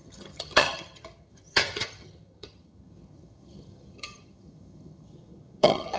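Metal bundt pan clanking against a glass cake dish as it is handled and lifted off the unmoulded jelly cake. There are sharp clanks about a half and one and a half seconds in, a small ringing tap around the middle, and a quick cluster of clanks near the end.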